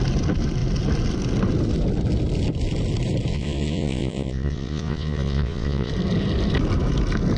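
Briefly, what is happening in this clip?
Wind buffeting the microphone together with the rumble of a drift trike's wheels rolling along a concrete sidewalk, a loud steady noise.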